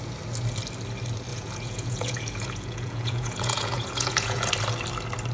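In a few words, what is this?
pouring water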